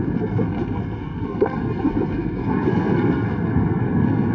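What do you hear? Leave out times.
Sea waves surging against a rocky shore.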